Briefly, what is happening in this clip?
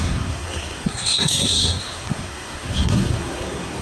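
A basketball being dribbled on a hardwood gym floor, with irregular thuds, while sneakers squeak in short high chirps as players cut and stop, ringing in a large gymnasium.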